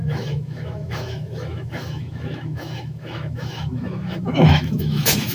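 A man panting hard from exertion during a set of push-ups, in quick, even breaths about two to three a second. Near the end come a couple of louder, heavier breaths.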